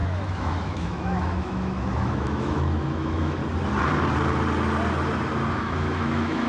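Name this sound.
monster truck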